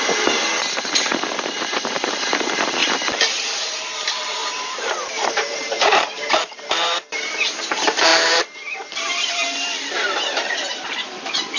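Cordless drill running in short bursts, its pitch rising and falling as it drives into the wooden parts, cut together with knocks and scrapes of the wooden pieces being handled on the workbench.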